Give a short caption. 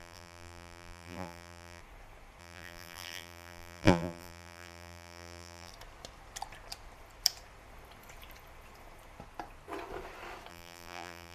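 Thick onion-yogurt paste being scraped from a plastic jug onto a wooden spatula and dropped into a pan of lamb curry, with soft wet plops and small clicks.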